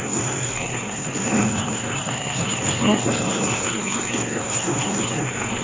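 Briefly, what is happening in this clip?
Steady, high-pitched drone of insects, crickets or similar, unbroken and unchanging in level.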